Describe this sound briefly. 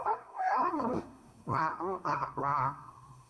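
Short pitched calls blown through a homemade wind instrument made of coiled clear plastic tubing, about seven in a row. Each call slides and wavers in pitch.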